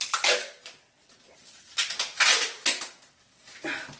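Duct tape being pulled off the roll in three loud ripping pulls: one near the start, a longer one about two seconds in, and a short one near the end.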